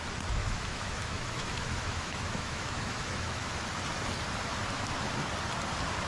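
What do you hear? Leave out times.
Steady hiss of water, from rain and a small woodland stream, with a few faint sharp ticks.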